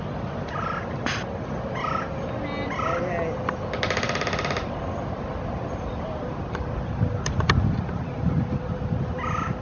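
A woodpecker drumming: a rapid, even roll of beak strikes on a metal roof, lasting under a second, about three and a half seconds in. A few single knocks follow later. Short bird calls repeat several times before and after.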